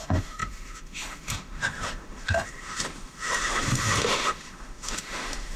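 Hand work on timber: wooden pieces knocking, with two sharper knocks and a second or so of scraping on wood past the middle.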